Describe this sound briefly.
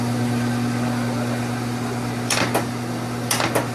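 An egg washer and sizing grader runs with a steady electric hum.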